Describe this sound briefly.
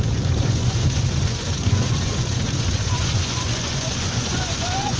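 Car cabin noise while driving: a steady low road and engine rumble, with rain on the windshield and roof.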